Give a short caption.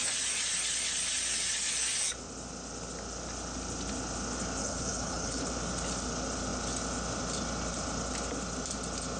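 Compressed air blowing out the inside of an opened mouse.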